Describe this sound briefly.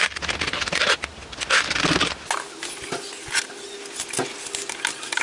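Hand-work sounds on a moped engine crankcase: small metal clicks and taps of parts being handled and fitted.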